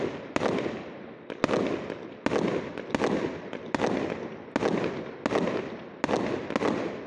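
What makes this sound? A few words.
fireworks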